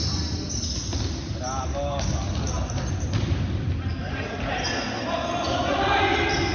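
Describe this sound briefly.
Futsal ball being kicked and bouncing on a wooden indoor court, with players' shouts and calls echoing around a large sports hall.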